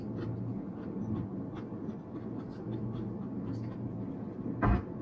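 Close-mic'd eating sounds: chewing and crunching on a bite of cucumber, with many small mouth clicks. A single loud thump comes near the end.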